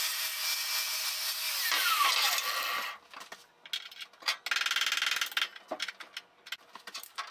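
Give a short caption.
Angle grinder with a flap disc grinding down an aluminium foot peg.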